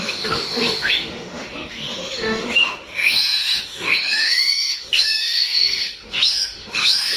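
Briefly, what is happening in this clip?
A piglet squealing while it is castrated.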